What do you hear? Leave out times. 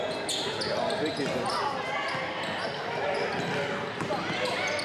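Basketball being dribbled on a hardwood gym floor, with players and spectators talking and calling out all through, echoing in a large gym.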